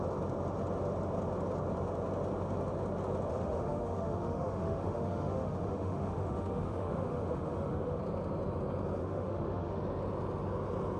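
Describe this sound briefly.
Tractor-powered wheat thresher running steadily under load as cut wheat sheaves are fed into it: a loud, even mechanical drone of the threshing drum and blower over the tractor's engine hum.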